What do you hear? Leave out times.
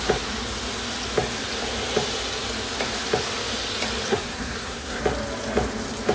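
A knife chopping tomatoes on a wooden cutting board.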